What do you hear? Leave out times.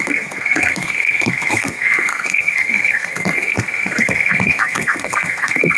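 A chorus of frogs calling steadily, a continuous pulsing trill, with frequent irregular ticks of raindrops close by.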